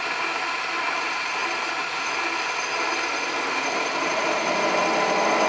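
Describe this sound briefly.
Myford metal lathe running steadily at about 1500 rpm with a whine of several steady tones, while a grooving tool is hand-fed into a turning piston to cut a piston ring groove.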